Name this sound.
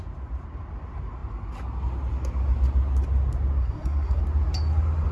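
scooter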